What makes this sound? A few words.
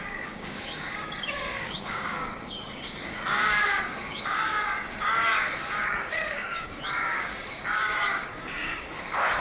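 rook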